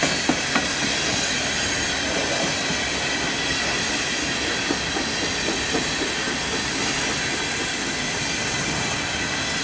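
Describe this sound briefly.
Empty coal hopper cars of a freight train rolling past: a steady rumble and rattle of wheels on the rails, with high squealing tones from the wheels and a few sharp clanks.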